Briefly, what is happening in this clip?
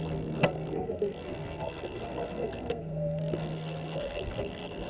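Conventional fishing reel being cranked in spurts.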